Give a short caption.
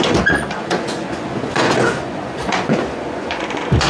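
Doors being opened and shut, with knocks and rustling handling noise.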